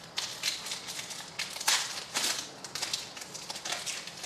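Foil trading-card pack wrapper being torn open and crinkled: a string of crackling rips, loudest about one and a half seconds in.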